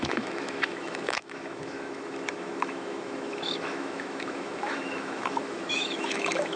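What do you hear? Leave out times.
Small waves lapping and trickling against a kayak hull.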